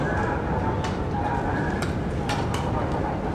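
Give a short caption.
Outdoor courtyard ambience with birds calling and faint voices, under scattered sharp clicks of a guard squad's boots and rifles on stone paving as it forms up.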